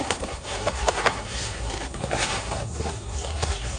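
Kraft-paper-wrapped box being handled: scattered rustles, light taps and scrapes of the paper against the hands and table as the fabric ribbon is pulled loose, over a low steady background rumble.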